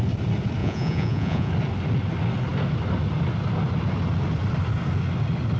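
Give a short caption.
Miniature passenger tram running along its narrow-gauge track: a steady low rumble.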